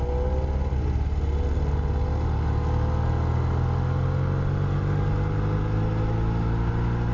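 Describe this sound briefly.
Classic British motorcycle engine running under way, heard from the saddle.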